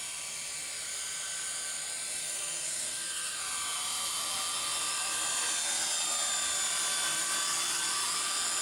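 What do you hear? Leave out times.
WL912 electric RC micro helicopter flying: a high-pitched whine from its motor and rotors that rises and falls in pitch with the throttle.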